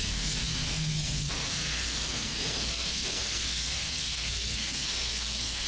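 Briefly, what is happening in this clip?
Sandpaper rubbed by hand over walls: a continuous scratchy hiss of overlapping sanding strokes.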